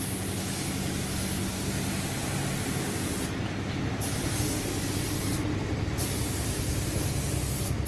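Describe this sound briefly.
Compressed-air paint spray gun hissing steadily, the hiss dropping out briefly several times, over a steady low hum.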